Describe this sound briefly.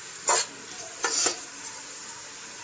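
Steel slotted spoon scraping and knocking against an aluminium pot while stirring chopped onions frying in oil, over a faint sizzle.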